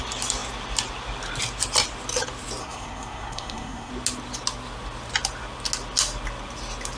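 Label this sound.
laptop fan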